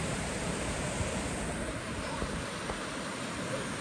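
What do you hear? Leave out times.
Steady rush of water from a small waterfall pouring over a weir into a shallow pool.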